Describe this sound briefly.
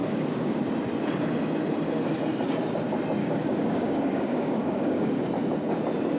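Freight train cars rolling steadily past, a continuous rumble of steel wheels on rail with clickety-clack from the wheels crossing rail joints.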